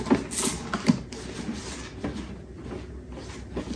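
Soft knocks and rubs of a pop-up cardboard gift box being closed and handled on a table, a few light taps in the first second or so.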